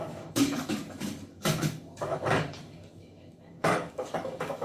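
Dishes and utensils clattering as they are taken out of a dishwasher and put away: a few separate knocks, with a sharp knock about four seconds in.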